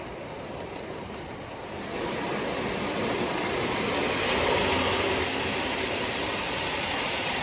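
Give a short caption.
Lionel 783 Scale Hudson O gauge model steam locomotive running along the track with its freight train, a steady mechanical rumble of motor and wheels on rail.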